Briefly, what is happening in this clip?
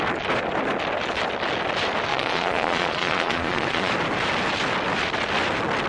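Rushing wind noise on a helmet camera's microphone as a mountain bike descends a rough dirt trail, with frequent knocks and rattles from the tyres and bike over bumps.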